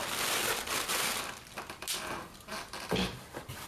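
Plastic air-cushion packing bags crinkling and rustling as hands push through them in a cardboard box, with a sharp click about two seconds in and a dull knock about three seconds in.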